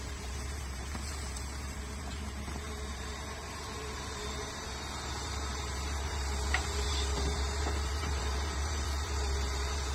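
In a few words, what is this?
excavator engine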